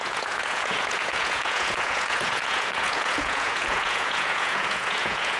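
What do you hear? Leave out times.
Audience applauding steadily.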